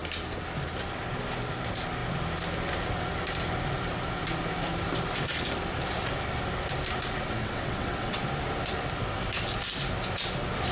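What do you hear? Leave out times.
Scattered light ticks and crinkles as chopped pecans are sprinkled over cookie dough on metal baking pans and the bag of nuts is handled, over a steady low hum.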